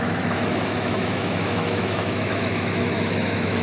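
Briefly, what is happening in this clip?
Diesel engines of a Hitachi hydraulic excavator and a Mitsubishi dump truck running steadily.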